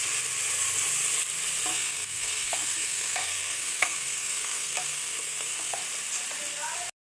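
Sliced onions sizzling in hot oil in a pressure cooker, stirred with a spoon that knocks lightly against the pot. The sound cuts off suddenly near the end.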